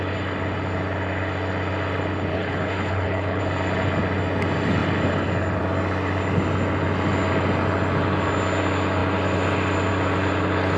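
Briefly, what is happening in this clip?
Case IH 535 Quadtrac tractor's diesel engine running steadily under load while pulling a vertical tillage implement through the soil, growing gradually louder as the tractor approaches.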